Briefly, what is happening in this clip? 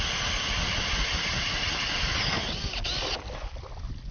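Milwaukee cordless drill spinning an ice auger, boring a hole through lake ice.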